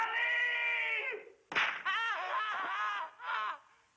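A man screaming in pain under torture: one long held cry, then a second, wavering cry that starts with a sharp crack about two seconds in, and a short third cry near the end.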